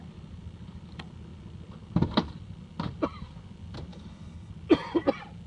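Boat's outboard motor idling with a steady low hum, with a few short louder sounds about two seconds in and again near the end.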